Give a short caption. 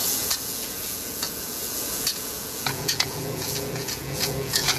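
Pad thai noodles and bean sprouts sizzling in a hot wok over a gas burner, with a metal spatula and ladle scraping and clinking against the pan as the noodles are tossed.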